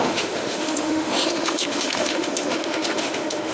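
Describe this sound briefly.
Close-up eating sounds: small clicks and taps of utensils and food.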